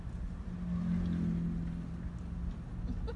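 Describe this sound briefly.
Car interior road and engine noise, a steady low rumble.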